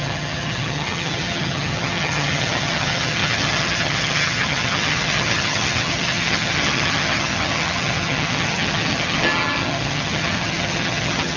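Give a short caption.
Freight train hauled by diesel locomotives approaching and passing: a steady low diesel engine drone.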